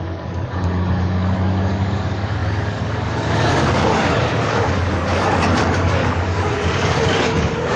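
Semi-truck hauling a fuel tanker trailer driving past close by: its diesel engine drones steadily, and a rushing tyre and road noise swells about three seconds in, surging several times as the wheels roll by.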